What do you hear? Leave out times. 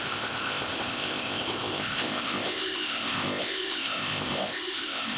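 Division 1 Superkart's 250cc two-stroke twin engine running on a dyno while being warmed up to temperature.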